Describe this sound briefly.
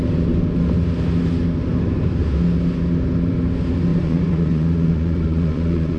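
200 hp outboard motor running steadily at trolling speed, a low even drone with engine tones held at constant pitch.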